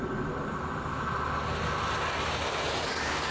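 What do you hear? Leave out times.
Train approaching along the main line.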